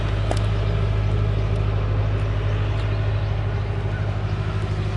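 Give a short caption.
Tractor engine idling steadily, a constant low hum with no change in speed.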